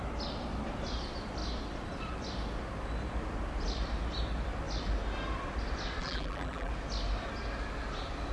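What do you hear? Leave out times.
Birds chirping over a faint low rumble.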